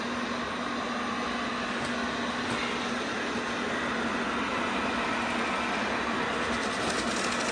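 Eufy RoboVac G10 Hybrid robot vacuum running on a tile floor: a steady motor hum and hiss of its suction and brushes, with a fast, even ticking near the end.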